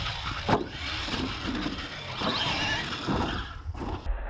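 Electric motors of R/C monster trucks whining up and down in pitch with the throttle, over tyre and dirt noise. A sharp knock comes about half a second in as an airborne truck lands.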